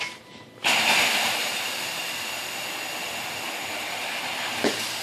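A steady rushing hiss with a faint steady whine in it starts suddenly about a second in and holds even, with one sharp click near the end.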